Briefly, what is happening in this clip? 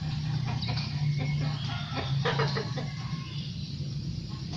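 Chickens clucking faintly in the background.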